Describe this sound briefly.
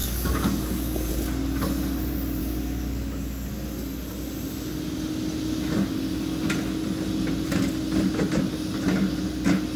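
Cat 314 excavator's diesel engine running steadily while it works in brush, with scattered crackling and snapping of branches.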